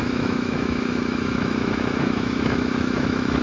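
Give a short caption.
Single-cylinder engine of a Bajaj Pulsar NS200 motorcycle running steadily while riding, over a low rumble.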